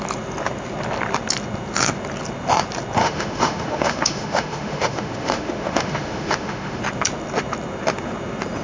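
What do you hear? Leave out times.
Close-miked mouth sounds of someone eating chicken biryani: chewing with scattered wet clicks and smacks, and fingers working through the rice on the plate.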